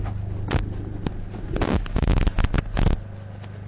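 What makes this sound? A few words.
sound system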